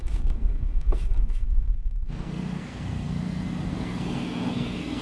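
Wind buffeting the microphone, with a few short squirts from a hand spray bottle. About two seconds in, this gives way to a steady, lower-level mechanical hum with a low drone.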